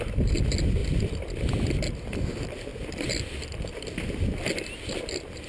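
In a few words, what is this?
footsteps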